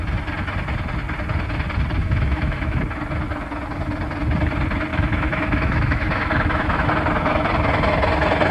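Small 15-inch gauge steam locomotive, built by the Exmoor Steam Railway, running towards and past with its train of carriages: a steady running rumble that grows louder in the last few seconds as it draws close.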